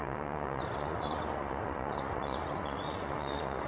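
Steady rushing noise of a landing Airbus A320's jet engines as it touches down and rolls out, with small birds chirping over it from about half a second in.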